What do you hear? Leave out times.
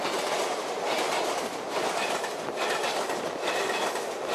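EH500 electric locomotive and its train of container wagons passing close by at speed.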